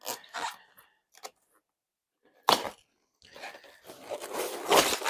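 Packing material around a new e-bike battery being torn open and handled: scattered short rustles, one sharp crack about three seconds in, then a longer stretch of tearing and crinkling that grows louder toward the end.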